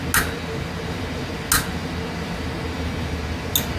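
Three short, faint clicks, spaced a second or two apart, as metal multimeter probe tips are set down on the pins of a chip on a crypto-miner hashboard, over a faint low steady hum.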